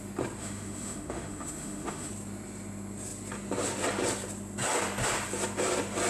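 Hands rolling and tucking a ball of pizza dough on a floured wooden board: soft rubbing and scuffing. It is quiet at first, then becomes a quick run of rubbing strokes from about three and a half seconds in.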